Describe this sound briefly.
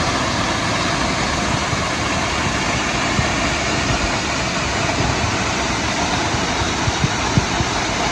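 Tall waterfall's steady rush of falling water.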